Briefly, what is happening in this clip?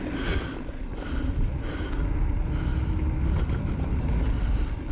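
2020 Specialized Enduro Comp mountain bike riding down a dirt singletrack: tyres rolling over dirt and dry leaves under a steady rumble of wind on the microphone, with scattered rattles and knocks from the bike.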